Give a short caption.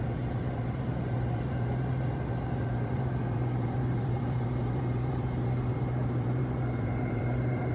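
Propeller aircraft's engine drone heard inside the cabin, a steady low hum that does not change.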